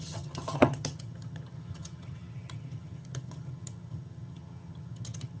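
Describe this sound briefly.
Small plastic toys handled in the fingers.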